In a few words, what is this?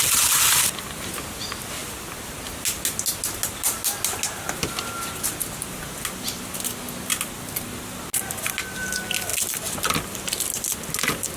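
eggshell cracking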